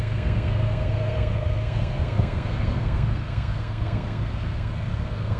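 Car driving at a steady speed: a continuous low engine hum and road noise.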